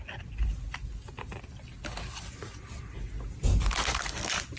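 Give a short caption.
Plastic foil wrappers of Panini Mosaic trading-card packs being torn open and crinkled by hands.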